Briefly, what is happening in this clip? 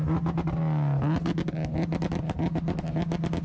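Car engine being revved hard.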